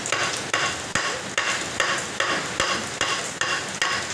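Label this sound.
hammer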